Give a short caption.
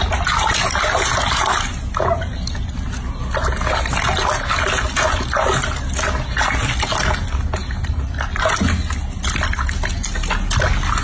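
Hands scrubbing a baby monkey in a sink of soapy water: irregular sloshing and splashing, broken by a few short pauses.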